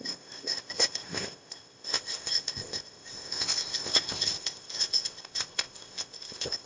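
Kitchen handling sounds: irregular light clinks and taps, several a second, while hard baati dough is shaped into balls by hand.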